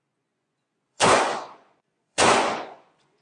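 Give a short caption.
Handgun shots in an indoor shooting range: nine single shots at uneven intervals, two of them in quick pairs. Each is a sharp crack with a short echoing tail.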